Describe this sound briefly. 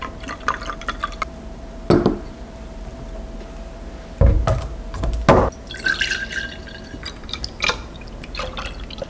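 Liquid seasoning being poured from a bottle into a glass jar, trickling and splashing. Glass bottles clink and knock as they are handled.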